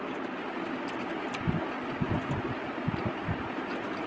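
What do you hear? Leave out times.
Close-miked chewing and mouth sounds of a person eating curry and rice by hand: irregular soft low thuds with occasional sharp clicks, over a steady background hiss.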